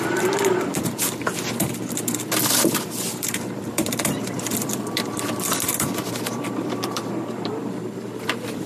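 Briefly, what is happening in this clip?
Irregular clicks, taps and knocks of computer-chair parts being handled during assembly, a few of them sharper.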